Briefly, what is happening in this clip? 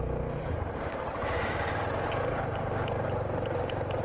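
Motorcycle engine running at low road speed on a rough dirt and gravel road, with steady noise over it and scattered small ticks.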